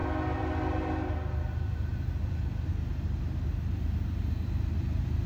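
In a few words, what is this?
train horn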